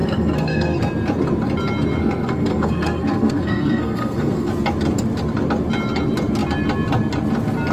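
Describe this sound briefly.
Traditional water-powered stone flour mill running: the millstones grind with a low rumble under a steady, rapid rattling clatter.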